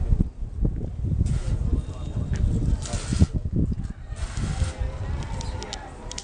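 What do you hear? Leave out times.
Indistinct voices of people talking in the background, over low rumble from wind and handling on a handheld camera's microphone.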